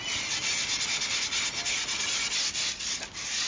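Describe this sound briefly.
Quick, repeated rasping strokes of a tool scraped hard along the edge of freshly laid griptape on a skateboard deck, scoring the edge so the overhang can be trimmed off.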